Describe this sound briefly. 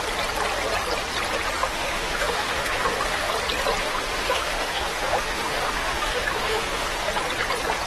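Calm river water flowing steadily: a continuous gentle babble sprinkled with small quick splashes and trickles.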